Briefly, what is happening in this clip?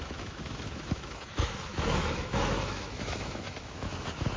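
Kubota M6040SU tractor's diesel engine working under load as its front dozer blade pushes soil and brush, with scattered short cracks and knocks over the engine.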